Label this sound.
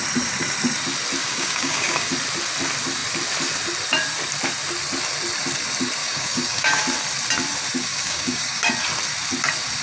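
frying pan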